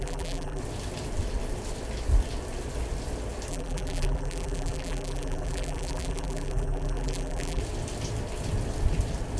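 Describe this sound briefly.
Steady rain falling, with many individual drops ticking close to the microphone.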